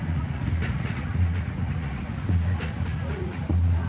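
Several motorcycle engines running at idle in a lined-up group, a steady low rumble that swells now and then, with people's voices over it.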